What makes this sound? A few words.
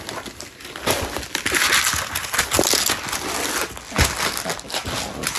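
plastic wrapping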